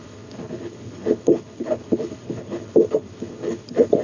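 Kakimori steel nib scratching across a paper swatch card as a word is handwritten: a run of faint short pen strokes, with two sharper ones about a second and a half and three seconds in.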